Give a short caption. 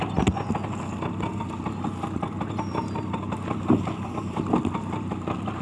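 Boat engine idling steadily, its note drifting slightly up and down, with a few knocks along the way.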